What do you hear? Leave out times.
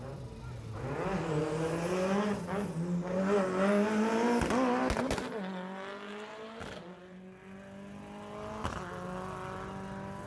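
Rally car engine accelerating hard, its note climbing and dropping back through gear changes in repeated runs.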